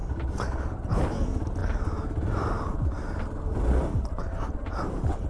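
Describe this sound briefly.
Single-cylinder dual-sport motorcycle engine working over a rough, pot-holed off-road track, revving up and down unevenly as the rider picks a way through the ruts.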